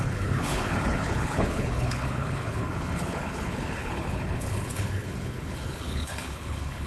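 Steady low rumble of street traffic with scattered clinks and scrapes of steel tongs against a stainless steel bowl. A brief high beep near the end.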